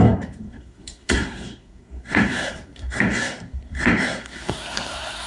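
A large kitchen knife cutting raw potato into thin strips: about five separate cuts, roughly one a second, followed by a faint steady hiss.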